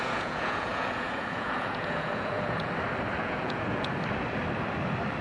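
Articulated tram passing close on curved track over wet rails, with a steady rumble and hiss and wind on the microphone. A few brief high-pitched squeaks sound midway through.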